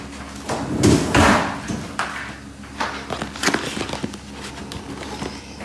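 Cardboard ice cream boxes being handled and moved: two loud knocks about a second in, then several lighter taps and scrapes.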